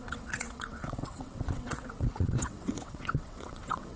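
Close-up biting and chewing of a breaded chicken wing: irregular crunches and mouth clicks, loudest in a cluster a little past the middle.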